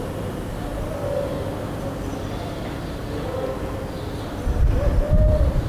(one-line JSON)
{"title": "Carrer de Joan Blanques, Barcelona, España - 2020 March 23 BCN Lockdown", "date": "2020-03-24 09:15:00", "description": "Recorded from a window during the Covid-19 lockdown. It's a sunny spring morning with birds singing and some movement of people, even on the face of the lockdown.", "latitude": "41.40", "longitude": "2.16", "altitude": "65", "timezone": "Europe/Madrid"}